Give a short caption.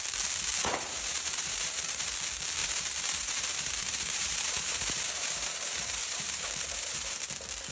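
Fireworks going off in a dense, continuous crackle of many small pops.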